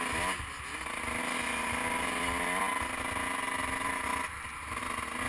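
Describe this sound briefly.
Dirt bike engine under hard acceleration, heard from the rider's helmet-mounted camera: the pitch climbs, drops off at each gear shift, and climbs again, over a steady rush of wind noise.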